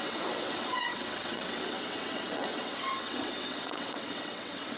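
Iveco Daily 4x4 truck crawling slowly over rough ground: a steady rumble of drivetrain and tyres, with a couple of short high squeaks and light knocks from the running gear.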